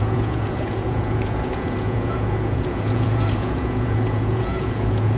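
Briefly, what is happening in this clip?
Low, steady drone of a tugboat's diesel engines as it pushes a barge, swelling and easing slightly. Short bird calls sound several times over it.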